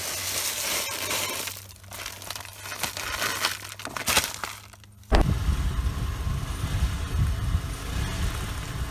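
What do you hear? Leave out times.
Potato chips poured from a foil-lined crisp bag onto asphalt, the bag crinkling and the chips pattering down.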